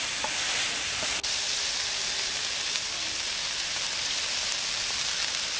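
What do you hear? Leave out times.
Minced meat with barberries frying in a large metal kazan, sizzling steadily while it is stirred with a wooden spoon, with a few short clicks from the spoon.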